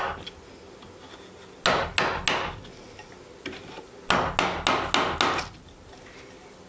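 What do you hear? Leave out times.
Wood chisel being struck into a pine board to chop out the waste between bored holes.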